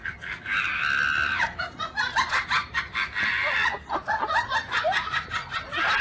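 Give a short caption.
Siberian husky whining and screaming in a rapid string of short, high-pitched cries.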